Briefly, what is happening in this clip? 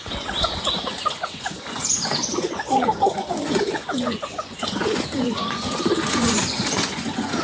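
Chickens calling and clucking.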